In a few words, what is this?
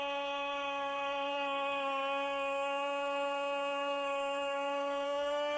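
commentator's voice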